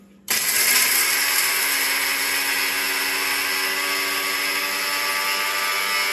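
Electric mixer grinder switched on about half a second in, spinning up and then running steadily at full speed as its steel jar dry-grinds whole spices into masala powder.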